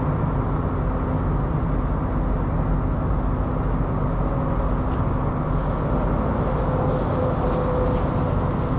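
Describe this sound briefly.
Heavy diesel engine idling steadily, a low drone with a constant pitch.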